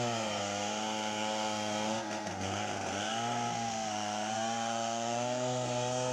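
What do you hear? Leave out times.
Old two-stroke chainsaw at full throttle cutting into the trunk of a large tree.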